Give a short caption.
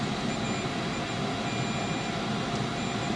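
Tevo Michelangelo 3D printer running a print: a steady fan hiss with short motor tones that come and go as the print head and bed move.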